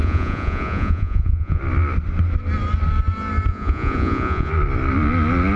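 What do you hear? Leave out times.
Dirt bike engine heard from on board while riding a motocross track, its pitch climbing and dropping again and again as the rider accelerates, shifts and backs off the throttle.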